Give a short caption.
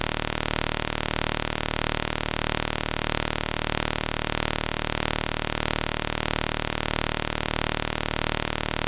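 Steady, even static hiss that does not change.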